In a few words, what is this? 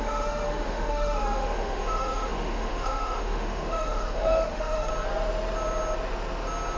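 backup alarm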